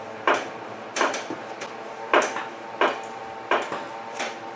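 Hydraulic scissor lift table being pumped up: six sharp metallic clacks with a brief ring, one per pump stroke, coming unevenly at just under a second apart.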